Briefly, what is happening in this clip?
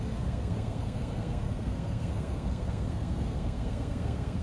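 Steady low drone inside a semi truck's cab at highway speed: engine and road noise running evenly.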